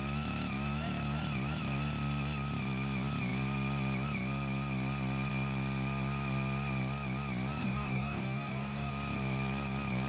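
Ching Yee CY80 power tiller's small 78.5 cc engine running steadily under load while its six rotary tilling blades churn through grassy orchard soil. A high whine sits over the engine note, wavering slightly in pitch.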